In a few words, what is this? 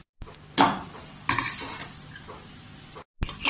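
fork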